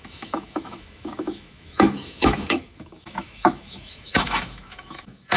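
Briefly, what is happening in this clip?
A screwdriver prying at the metal handle bracket of an old iron wok: about half a dozen sharp metallic clanks, with quieter scraping and knocking between them.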